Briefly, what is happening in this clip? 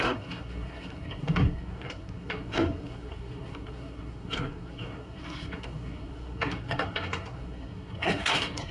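Irregular clicks, knocks and rattles of a desktop computer being dismantled by hand: cables unplugged and components pulled from the metal case. A low steady hum runs underneath.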